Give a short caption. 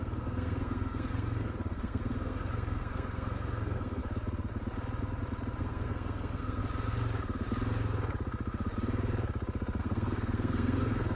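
Suzuki DR-Z400's single-cylinder four-stroke engine running under way on a dirt trail. Its pitch rises and falls over and over as the throttle opens and closes.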